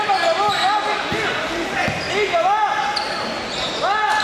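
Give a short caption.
Basketball being played in an echoing hall: sneakers squeak on the court again and again in short, arching chirps, with the ball bouncing and voices calling out.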